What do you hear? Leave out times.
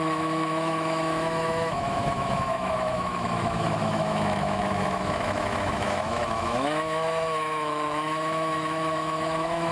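Puch Maxi racing moped's tuned 70cc two-stroke engine running at high revs.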